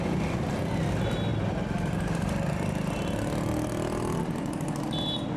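Steady street traffic noise dominated by a motor engine running close by, with a brief high-pitched tone near the end.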